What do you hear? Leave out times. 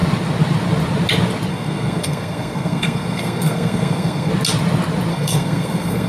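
Metal spoons clinking against a ceramic soup bowl of bakso.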